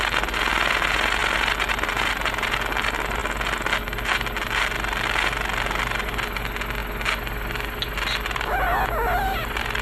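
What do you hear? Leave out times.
12,000-volt plasma arc discharge whirling around an electrode inside a ring magnet, giving a steady electrical hiss over a low mains hum.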